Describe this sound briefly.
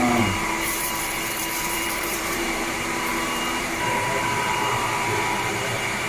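Robot vacuum and floor-washing cleaner running as it drives across a tiled floor: a steady motor hum with a few fixed tones and a hiss that comes and goes.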